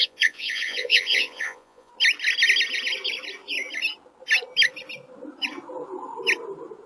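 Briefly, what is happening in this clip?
House finch nestlings begging to be fed.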